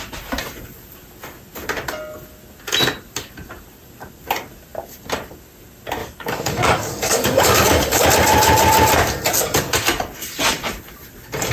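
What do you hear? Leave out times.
Sewing machine stitching a fabric strip onto a paper journal card.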